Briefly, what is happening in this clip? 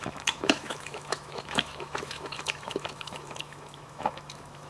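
Close-miked eating of spicy squid noodles.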